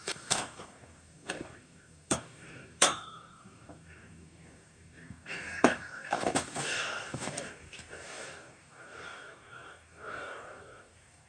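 Sharp clicks and knocks of a phone handled close to kittens, with a kitten's fur brushing against it, then a run of soft, breathy sounds near the end.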